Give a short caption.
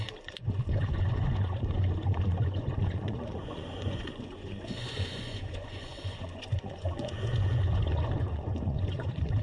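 Scuba diver breathing through a regulator underwater.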